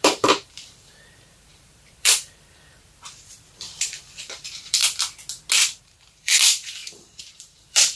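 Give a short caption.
Plastic tub cracking and snapping as a blade cuts and pries it apart to free a cured silicone block that has stuck to its walls: many short, sharp cracks at irregular intervals.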